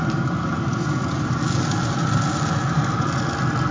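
Steady low mechanical hum of an engine or motor running at a constant speed, with a faint hiss about one and a half seconds in.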